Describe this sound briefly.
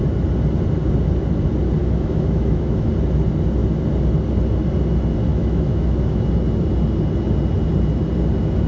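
Cabin noise of a departing jet airliner: a steady, loud low rumble of engines and airflow, with a few faint steady whining tones on top.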